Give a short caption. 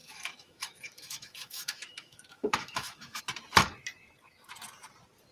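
Handling noise from a metal car stereo chassis and its loose wires on a workbench: scattered light clicks and taps.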